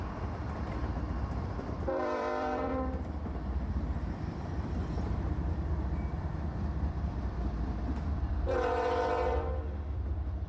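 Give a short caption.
CSX GE diesel locomotives working hard with a heavy drone as they pull a loaded coal train past, the lead unit's air horn sounding four blasts, long, long, short, long: the grade-crossing signal.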